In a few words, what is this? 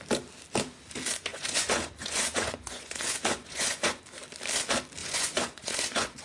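slime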